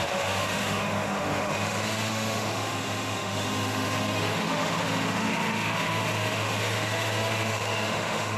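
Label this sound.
ATV engine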